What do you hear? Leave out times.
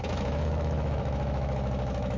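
Harley-Davidson Softail Low Rider S's Milwaukee-Eight 117 V-twin started through TAB Performance slip-on mufflers with Zombie baffles.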